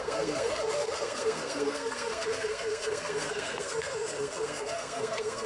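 Electric motor and gears of a radio-controlled 6x6 scale truck whining as it crawls up a slope, the pitch wobbling up and down about five times a second.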